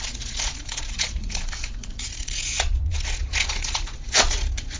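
Foil wrapper of a Panini Prizm UFC trading-card pack being torn open and crinkled by hand. It makes an irregular run of crackling rips and rustles, loudest about three seconds in and again near the end.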